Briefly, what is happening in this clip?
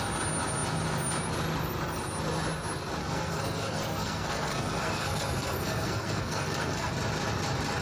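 Heavily loaded multi-axle lorry's diesel engine running steadily at low speed as the truck crawls round a hairpin bend.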